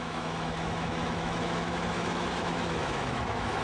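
Ferrari 360's V8 engine running at a steady cruise, heard from inside the open-top car with heavy wind and road rush. The sound swells in over the first second, and the engine note dips slightly about three seconds in.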